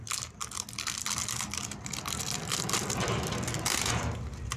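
Clear plastic wrap crinkling and crackling as it is peeled off a small cardboard box: a quick run of small clicks that grows busier about three seconds in.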